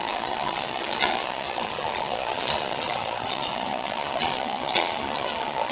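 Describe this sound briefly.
Biscuit cone making machine running, a steady mechanical clatter with frequent sharp metal clicks at irregular intervals as its plates and cone-rolling arms move.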